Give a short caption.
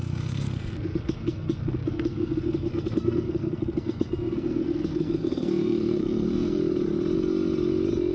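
Trail motorcycle engine running under load off-road, its revs rising and falling as the throttle is worked.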